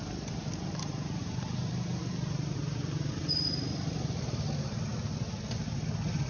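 A steady low engine hum from a motor vehicle running, with a brief high chirp about halfway through.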